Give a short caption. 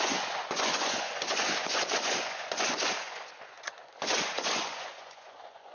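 Rapid, overlapping rifle gunfire from several rifles on a firing line.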